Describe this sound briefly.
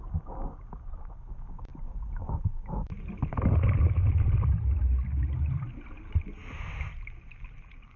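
Scuba regulator breathing recorded underwater.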